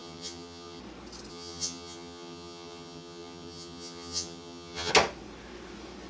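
Handling of a fabric bag strap threaded through a metal slide buckle: a few scattered light clicks and clinks, the loudest about five seconds in, over a faint steady room hum.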